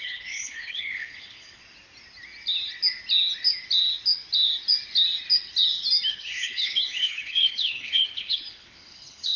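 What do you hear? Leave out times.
A chorus of small birds chirping and twittering.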